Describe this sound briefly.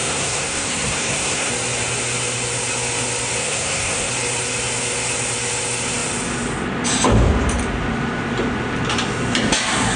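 Tormach 1100M CNC mill end-milling an aluminium bracket, with a steady hiss of coolant spray from the nozzles aimed at the cutter.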